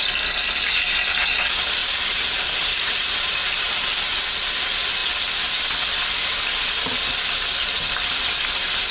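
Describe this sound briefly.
Blocks of firm tofu frying in hot oil in a stainless steel pan, crackling and spattering as the pieces are laid in by hand.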